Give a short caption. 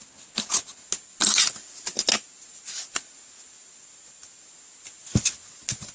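Scattered small clicks, taps and scrapes of handling: a screwdriver turning out the small screw of a clamp meter's plastic battery cover, the tool and screw set down on the bench, and the cover lifted off.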